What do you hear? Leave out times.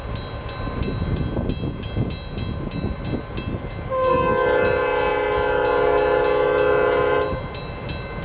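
Metra commuter train's diesel locomotive sounding its multi-tone air horn for a grade crossing.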